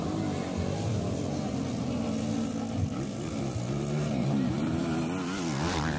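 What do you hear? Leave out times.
Several motocross motorcycle engines revving, their pitch rising and falling over and over as they race on the dirt track.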